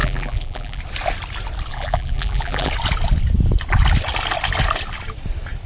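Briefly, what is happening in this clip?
Hands splashing and sloshing in shallow muddy water while groping through the mud for carp, in short irregular splashes over a steady low rumble.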